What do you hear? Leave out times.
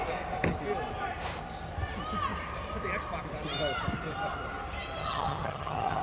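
Players and spectators calling and shouting across a soccer pitch inside a large sports dome, over a steady low hall rumble.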